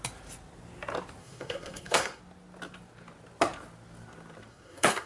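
Sharp plastic clicks and knocks as a battery pack is handled and pressed into the battery bay of a Samsung Jet Bot robot vacuum. There are a few spaced-out loud clicks, the last near the end.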